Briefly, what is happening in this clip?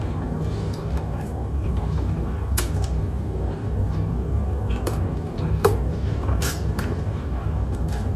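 A person chewing and biting a chili-topped hot dog in a bun: wet mouth clicks scattered throughout, over a steady low room hum.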